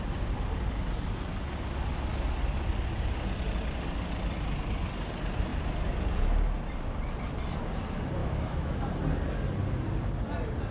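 Street traffic rumbling steadily with a noisy low hum, swelling briefly about six seconds in as a vehicle passes close by, with voices of passers-by.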